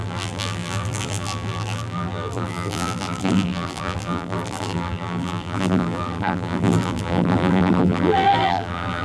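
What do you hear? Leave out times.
Light knocks, taps and clicks of workshop parts being handled on a plywood bench, a sanding backing pad picked up, turned over and set down, over a steady low hum.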